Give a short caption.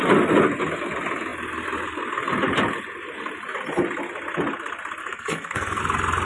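Mahindra tractor's diesel engine running as it pulls a loaded trailer.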